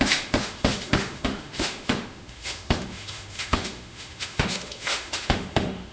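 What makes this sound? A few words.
punching bag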